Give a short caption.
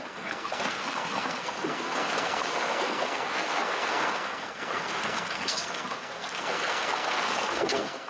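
Sea water rushing and churning along the hull and in the wake of a slow-moving trawler, as a steady hiss. There are a few sharp knocks and clinks.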